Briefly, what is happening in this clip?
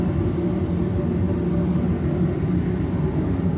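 Coleman 90% gas furnace running with its blower motor on: a steady low hum and rush of air through the unit.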